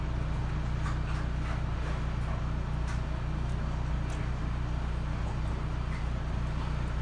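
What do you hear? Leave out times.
A steady low hum from something running, with a few faint short clicks and rustles.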